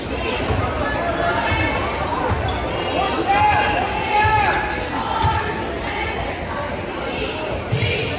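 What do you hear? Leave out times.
Basketball game play in a large gym: a basketball bouncing on the hardwood court again and again, with spectators' voices talking around it, all echoing in the hall.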